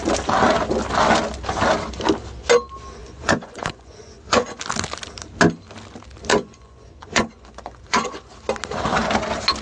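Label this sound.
digging tool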